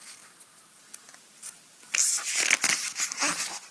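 Paper magazine pages being flipped and rustling, starting about halfway in after a quiet first half.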